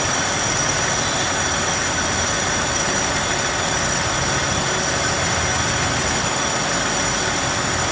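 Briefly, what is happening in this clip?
Engine lathe running steadily while turning a metal part, a continuous mechanical whir with several steady high-pitched whines from the headstock gearing.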